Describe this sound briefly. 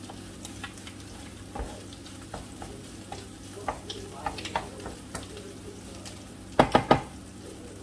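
Rice for sinangag (garlic fried rice) sizzling in a frying pan as it is stirred and scraped with a utensil, over a steady low hum.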